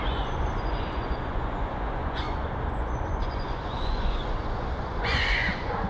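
Birds calling over a steady low rumble: short, thin high chirps in the first few seconds, then one harsh, louder call about five seconds in.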